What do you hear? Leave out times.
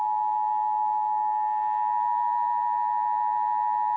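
Emergency Alert System test played through an FM radio's speaker: three short bursts of the warbling SAME data header.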